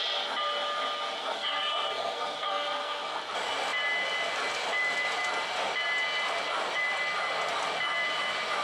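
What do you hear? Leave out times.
O-gauge three-rail model train running on the layout track: a steady rumble and hiss of wheels and motor.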